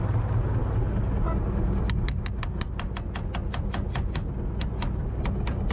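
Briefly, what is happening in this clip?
U650 tractor's four-cylinder diesel engine running steadily under load while pulling a seed drill.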